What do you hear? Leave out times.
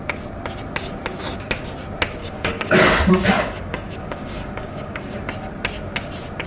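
Chalk tapping and scratching on a chalkboard as an equation is written out: a faint run of quick clicks with short pauses between strokes.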